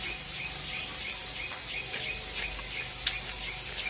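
Insects chirping about three times a second over a steady high-pitched drone, with one sharp click a little past three seconds in.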